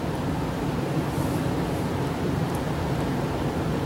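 Steady rushing background noise with a low hum underneath, even throughout, with no speech.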